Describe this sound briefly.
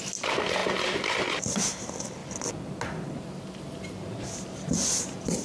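Food-preparation sounds: scattered clinks and knocks of utensils against ceramic and glass bowls.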